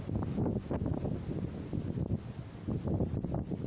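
Wind buffeting the microphone in uneven gusts, over the wash of sea water on a rocky shore.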